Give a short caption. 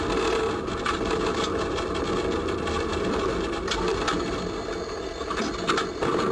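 Tram running noise in the driver's cab: a loud steady rumble of the running gear with scattered clicks and rattles as the tram slows down.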